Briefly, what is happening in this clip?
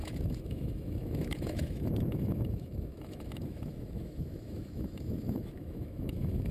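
Norco Storm hardtail mountain bike running fast down a dirt trail: a steady low rumble of knobby tyres and wind on the microphone, with scattered clicks and rattles from the bike over small bumps.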